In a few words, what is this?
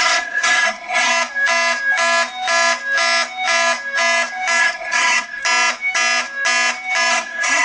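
fire alarm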